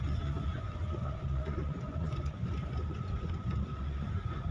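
Vehicle engine and road noise heard from inside the cabin while driving, a steady low rumble with a thin, steady high whine running through it.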